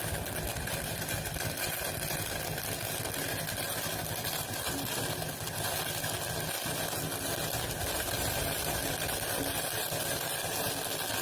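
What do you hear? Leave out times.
Water heating in a steel pot on the stove: a steady hiss and faint hum that grows gradually louder as the water nears the boil.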